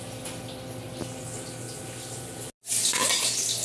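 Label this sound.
frying food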